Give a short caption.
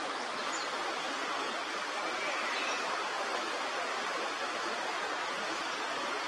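Steady rushing of a river's flowing water, an even noise with no breaks. A few faint, short high sounds are scattered over it.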